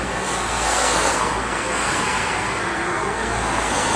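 Steady rumble of road and wind noise from a moving car.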